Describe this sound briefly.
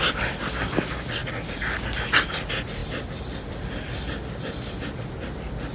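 A husky play-fighting, mouthing at its owner's arm.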